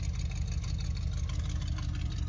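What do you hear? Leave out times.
1963 Chevrolet pickup's engine idling steadily, with an even, unchanging low rumble.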